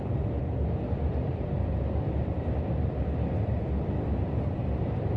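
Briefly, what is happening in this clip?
KTX high-speed train running at speed, heard from inside the passenger car: a steady low rumble with a faint high whine, and a couple of light clicks.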